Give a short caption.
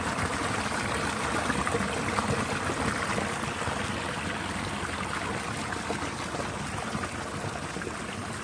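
Small mountain stream running and splashing over rocks in a narrow channel, heard close up.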